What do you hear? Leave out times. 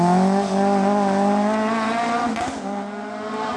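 Rally car engine at full throttle as the car passes along a tarmac special stage, revving up through the gears in repeated rising pitches that drop at each shift.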